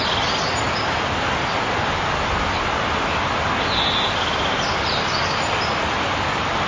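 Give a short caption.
Steady outdoor ambient noise.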